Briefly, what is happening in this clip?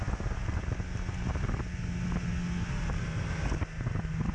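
Snowmobile engine running under the rider at a steady cruising speed, a loud even engine note that shifts slightly in pitch a few times.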